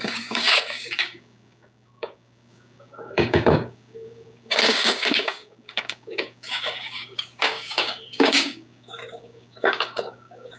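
Kitchen items being handled on a countertop: irregular knocks, taps and rustles from a measuring cup, a glass mixing bowl and a plastic water bottle, with one heavy thunk about three seconds in. A faint steady low hum runs underneath.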